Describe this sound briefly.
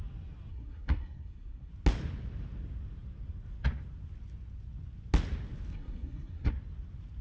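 Aerial firework shells bursting.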